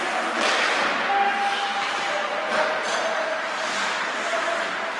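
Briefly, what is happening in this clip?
Ice hockey game sounds in an echoing rink: a steady hum of the hall with players' shouts, broken by several sharp bangs of the puck and players hitting the boards and glass.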